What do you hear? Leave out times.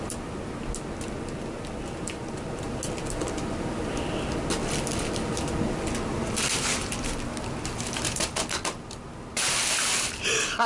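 Fabric cat play tunnel rustling and crinkling in bursts as a cat pounces on it.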